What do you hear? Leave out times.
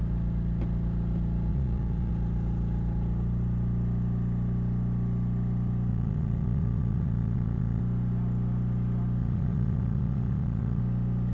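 Small generator running steadily, a loud engine drone that powers the boat's LED flood lights.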